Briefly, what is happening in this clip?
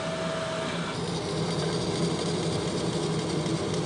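Crankshaft grinding machine running, its grinding wheel hissing steadily against a crankshaft main bearing journal on a final left-right pass of the table, taken so the journal does not end up barrel-shaped.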